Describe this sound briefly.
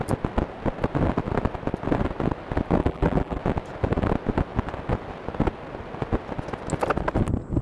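Handling noise from fitting pads and straps onto an electric unicycle.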